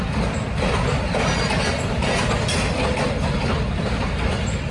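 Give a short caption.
Passenger train coaches rolling past on the track, a steady rumble of wheels on rail with repeated clicks and knocks as the wheels cross rail joints.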